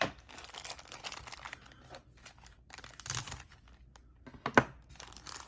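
Thin clear plastic bag crinkling and tearing as it is slit with a knife and pulled open by hand, with a few sharp clicks, the loudest about four and a half seconds in.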